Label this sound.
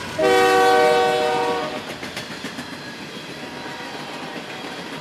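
freight train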